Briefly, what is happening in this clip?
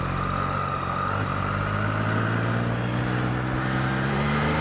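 Triumph Street Triple 765 RS inline three-cylinder engine idling at a standstill, with a handful of short throttle blips.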